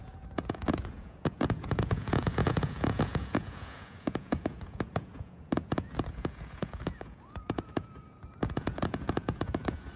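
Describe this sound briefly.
Aerial firework shells bursting in a rapid, dense barrage of overlapping bangs and crackles, with brief lulls between volleys.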